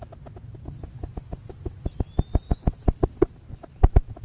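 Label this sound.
knocking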